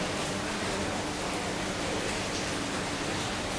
Fontoy, France - Havange schaft
Very busy and noisy ambience below the Havange schaft. The pumps are turning hard and there's a powerful downfall of water.